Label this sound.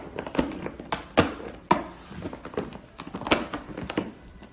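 cat toy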